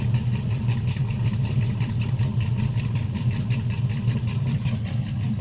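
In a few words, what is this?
truck exhaust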